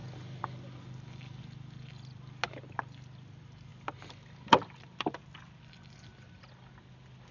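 Milky liquid poured from a plastic bottle onto potted caladium plants, falling in drips and small splashes on the leaves and potting soil. The splashes come irregularly, the loudest about halfway through, over a steady low hum.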